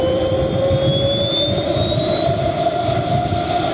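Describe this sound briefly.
Twin model gas turbines of a large RC English Electric Lightning running on the ground, a steady jet rush with a high turbine whine that climbs slowly in pitch as the engines spool up after starting.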